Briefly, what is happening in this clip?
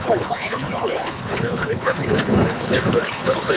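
Hoofbeats of a harness-racing horse jogging across grass pulling a sulky, heard as a run of soft, quick clicks. Low chatter of spectators goes on under it.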